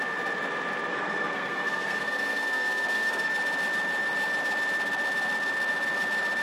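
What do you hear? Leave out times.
Helicopter in flight heard from inside the cabin: a steady high-pitched whine over a constant rushing engine and rotor noise.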